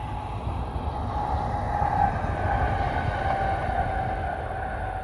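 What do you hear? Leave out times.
Diesel locomotive running light engine past.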